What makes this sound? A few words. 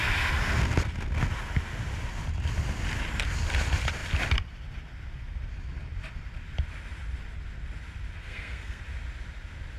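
wind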